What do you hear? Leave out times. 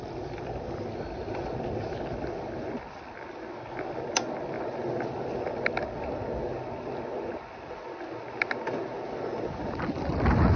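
Bicycle ride noise: steady rumble of tyres and wind on the microphone, with a few sharp clicks and rattles.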